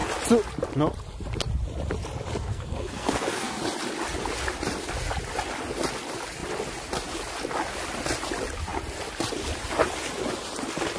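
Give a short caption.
Horses wading through shallow floodwater, hooves splashing and sloshing steadily, with wind on the microphone.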